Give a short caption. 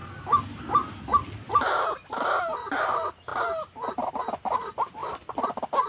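White-breasted waterhen calls.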